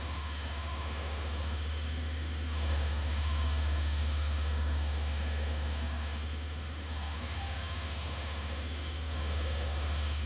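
Table saw running with a deep, steady hum as its blade rips a sheet of 18 mm birch plywood.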